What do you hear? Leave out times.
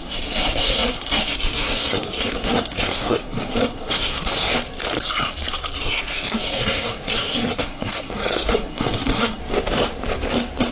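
Crunching and chewing of a frost-coated block of ice, bitten close to the microphone: many quick crackling crunches packed closely together, bite after bite.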